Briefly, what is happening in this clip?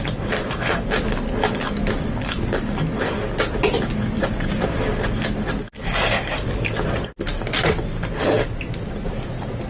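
A person chewing and biting noodles close to the microphone: a steady run of short mouth clicks and soft crunches.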